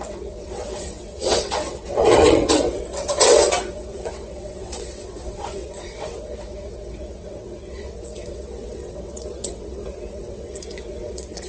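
A metal spoon dipped into a pot of soup to take a taste, with a few short soft clinks and scrapes about one and a half to three and a half seconds in, over a faint steady low hum.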